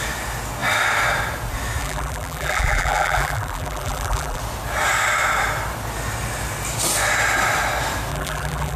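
A man breathing hard from exertion, with a loud breath about every two seconds, and a dull bump about two and a half seconds in.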